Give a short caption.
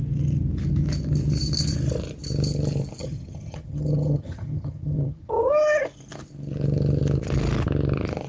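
Domestic cat purring close to the microphone, the purr swelling and fading with its breathing.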